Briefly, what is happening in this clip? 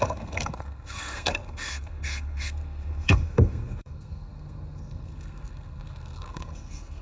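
Wooden spatula stirring and scraping cooked ground meat in a frying pan.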